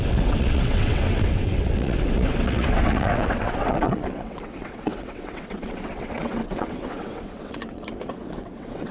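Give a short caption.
Wind buffeting on the microphone of a camera carried on a moving mountain bike.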